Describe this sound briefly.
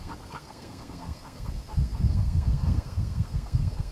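A person panting hard, out of breath from a long uphill mountain-bike climb.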